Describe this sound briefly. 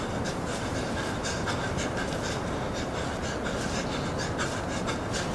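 A solo dancer's breathing and the small scuffs and taps of his movements: many short, irregular clicks over a steady hiss.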